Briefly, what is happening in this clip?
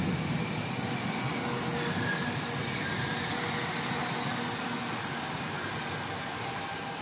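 Northern Class 195 diesel multiple unit running into the platform and passing close by, a steady rumble of wheels and underfloor engines.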